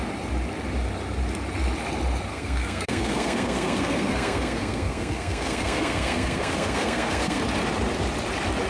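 Sea waves washing against jetty rocks, with wind rumbling on the microphone.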